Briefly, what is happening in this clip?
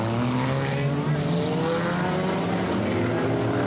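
Demolition derby cars' engines revving hard.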